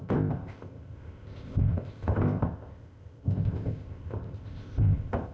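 The wooden bellows treadle of an 1842 Eduard Meyer church organ being trodden by foot, working the feeder bellows to fill the reservoir bellows with wind: a string of wooden knocks and creaks, with two heavy thumps about three seconds apart.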